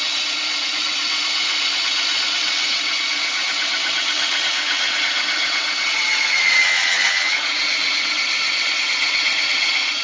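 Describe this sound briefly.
Cordless drill running steadily as it bores an axle hole into the wooden block of a pinewood derby car.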